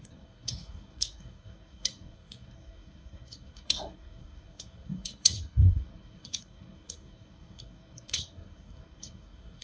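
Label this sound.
soap cutting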